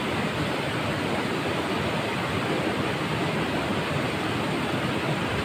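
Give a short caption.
River water rushing over rocks: a steady, even rush.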